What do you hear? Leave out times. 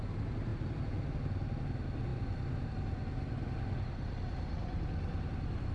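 Honda NC750X motorcycle's parallel-twin engine running steadily under way, mixed with road and wind noise.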